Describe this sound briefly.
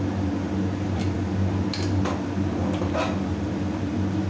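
Kitchen work: scattered clinks and knocks of steel utensils and a knife against a wooden chopping board and a pressure cooker pot, over a steady low hum.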